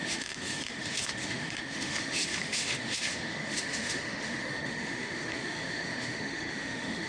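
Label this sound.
pepper grinder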